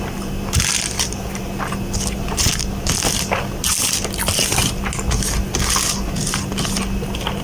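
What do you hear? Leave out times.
Close-up chewing of nasi kandar rice and fried chicken eaten by hand: irregular crunchy, wet mouth clicks and smacks, with a faint steady hum underneath.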